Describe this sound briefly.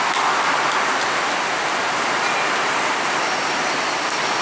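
Mercedes-Benz Citaro city bus pulling away and driving past.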